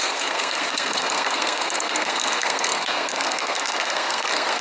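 JR West 227 series electric train receding along the track: a steady hiss with scattered sharp clicks of wheels on the rails, fading into the open-air background.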